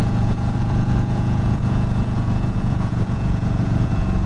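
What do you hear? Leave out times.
2022 Indian Chief Bobber Dark Horse's V-twin engine running while being ridden.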